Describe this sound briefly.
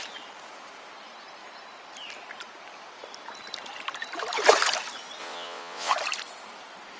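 Water splashing in short bursts over the steady wash of a shallow stream as a hooked brown trout is played to hand.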